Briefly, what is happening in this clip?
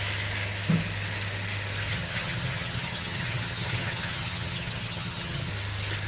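Chicken breast pieces sizzling as they fry in a little oil in a nonstick pan, over a steady low hum.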